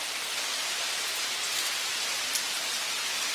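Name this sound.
hiss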